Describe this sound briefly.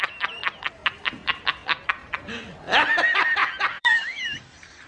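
Dubbed-in comedy laugh effect.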